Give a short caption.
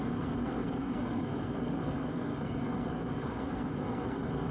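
Steady background noise: a constant low hum with a high hiss over it, unchanging throughout.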